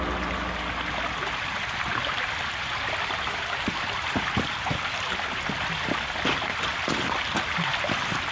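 Forest ambience: a steady rushing hiss with scattered small clicks and crackles, like leaf litter and twigs being disturbed.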